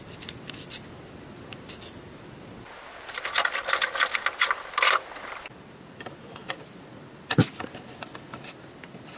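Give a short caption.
Bicycle hub servicing by hand: intermittent bursts of small clicks, scrapes and rustling from parts and tools being handled.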